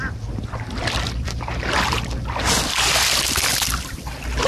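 Shallow field water splashed and sloshed by kicking, loudest for about a second around two and a half seconds in: water kicked to flush climbing perch in a flooded rice field.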